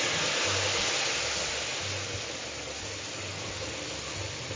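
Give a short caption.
Sugar syrup hitting semolina roasted in hot ghee.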